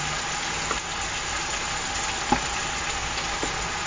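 Tomato-and-onion masala frying in hot ghee in a large aluminium pot: a steady sizzle, with a few faint ticks.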